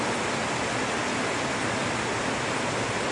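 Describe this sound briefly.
Intense heavy rain falling steadily: a dense, even hiss that does not change.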